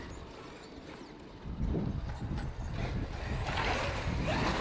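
Traxxas X-Maxx electric RC monster truck running over pavement. It gets much louder about one and a half seconds in, with the motor's pitch rising and falling, and a few sharp knocks near the end that fit the truck landing or hitting something.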